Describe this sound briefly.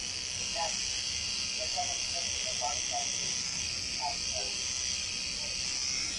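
Electric tattoo machine buzzing steadily while tattooing skin.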